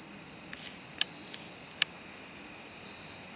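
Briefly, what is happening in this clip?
Steady, high insect trill of an evening cricket chorus, unbroken throughout.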